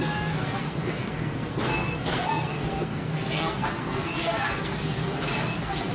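Wire shopping cart being pushed and rolling, with a steady rumble from its wheels and two sharp knocks about two seconds in.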